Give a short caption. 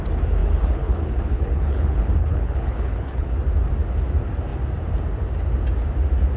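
Street traffic.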